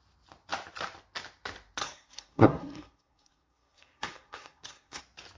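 Tarot cards being overhand-shuffled by hand: a run of quick, soft card slaps with one louder slap a little before the middle, a pause of about a second, then another quick run.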